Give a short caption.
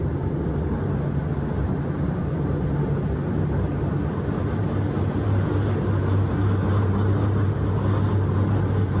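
A train running steadily on its track.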